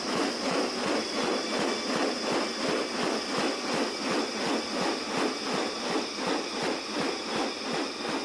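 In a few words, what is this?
bird-of-paradise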